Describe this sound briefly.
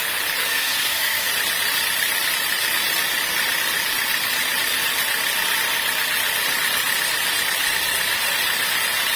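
Band sawmill cutting a teak log: the saw runs steadily as the blade goes through the wood, with a steady high whine over the machine noise.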